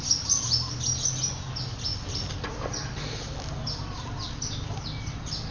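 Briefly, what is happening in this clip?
Water splashing and pouring as river mussel shells are rinsed by hand, with birds chirping.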